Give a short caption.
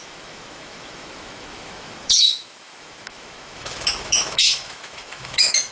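Lovebirds calling.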